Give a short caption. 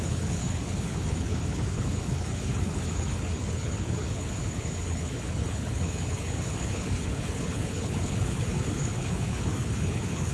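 Cabin noise of a single-engine propeller plane in flight: a loud, steady engine and propeller drone with rushing air.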